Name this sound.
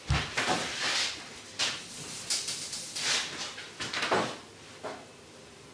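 whiteboard eraser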